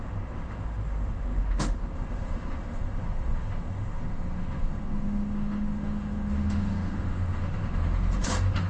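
Tram running on its rails, heard from on board: a steady low rumble, with a steady motor hum that holds for about three seconds midway. Sharp clicks or clunks sound about one and a half seconds in and twice near the end.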